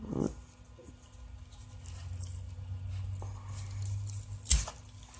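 A Ganzo 613 folding knife's blade sawing through a thick braided rope, with faint scratching of the fibres. A single sharp click just before five seconds in marks the blade cutting through.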